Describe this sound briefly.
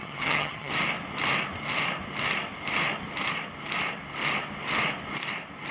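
Front-loading washing machine drum turning with wet laundry sloshing, heard from inside the drum.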